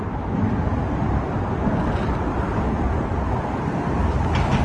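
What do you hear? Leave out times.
City street traffic: a steady wash of passing cars and buses with low engine rumble, and a few sharp clicks scattered through.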